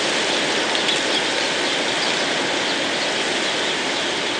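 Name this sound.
rain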